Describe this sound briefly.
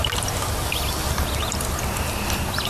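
Cooking fire under a wire-mesh grill crackling faintly, scattered small ticks over a low steady rumble.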